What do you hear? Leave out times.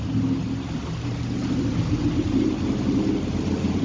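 A vehicle's engine running with a steady low rumble as it drives through shallow water, its tyres splashing and churning the water.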